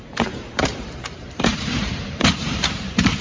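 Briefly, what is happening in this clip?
Drill team working rifles in unison: a dozen or so sharp slaps and knocks of hands and rifle stocks, mixed with boot stomps on the floor, at an uneven rhythm and echoing briefly in a large hall.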